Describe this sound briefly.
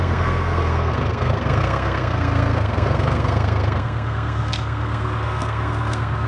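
Case 580K backhoe's four-cylinder diesel engine running.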